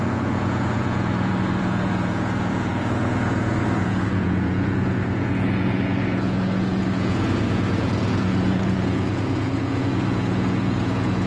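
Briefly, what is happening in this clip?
Husqvarna ride-on mower's engine running steadily and loudly, heard close from the driver's seat.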